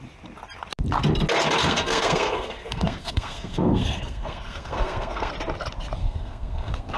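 A few sharp clicks, then from about a second in, the uneven crunch and crackle of a boat trailer's tyres rolling over gravel, with stones popping under them.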